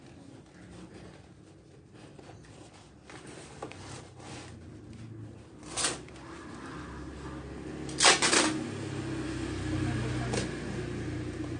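Corrugated cardboard being handled and folded by hand: rustling and crinkling with a few short, sharp scrapes, the loudest pair about seven and a half seconds in.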